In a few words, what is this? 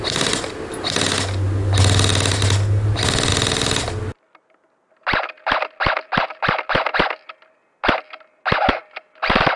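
airsoft gun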